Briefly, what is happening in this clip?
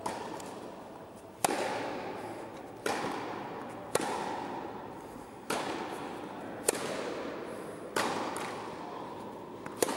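Tennis rally.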